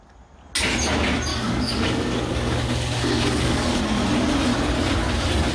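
All-O-Matic chain-drive garage door opener starting up about a second in and then running steadily as it lowers the door: a constant motor hum with chain and trolley noise. It sounds normal, with no stall or hum-without-moving.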